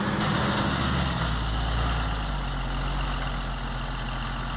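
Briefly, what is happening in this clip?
John Deere 7720 tractor's six-cylinder diesel engine running steadily under load while pulling a mounted plough through the soil.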